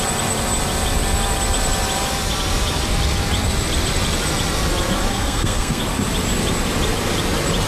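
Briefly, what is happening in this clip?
Bayangtoys X28 quadcopter drone's propellers buzzing steadily as it hovers and flies close by, over a low rumble.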